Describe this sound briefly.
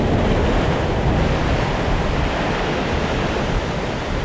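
Ocean surf breaking and churning into white water, a steady rushing wash, with wind noise on the microphone.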